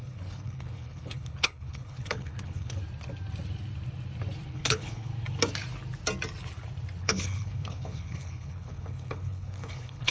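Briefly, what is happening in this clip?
Metal spoon clinking and scraping against a stainless steel pan while stirring chicken in thick ketchup sauce.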